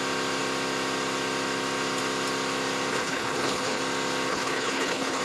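Air-over-hydraulic pump running with a steady hum, driving the ram of a hydraulic tube bender through a bend. The lock on its air valve holds the throttle open, so it keeps pumping and carries the bend past the mark.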